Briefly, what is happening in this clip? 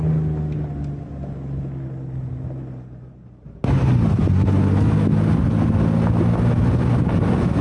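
Ford Bronco engine running while driving a rocky dirt trail, with wind noise.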